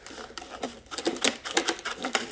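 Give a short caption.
Hands working on a small diesel bunk heater, taking parts off it: scattered clicks, scrapes and rustling.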